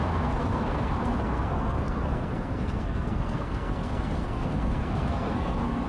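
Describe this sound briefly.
Steady city traffic noise: a low rumble of cars passing on the road.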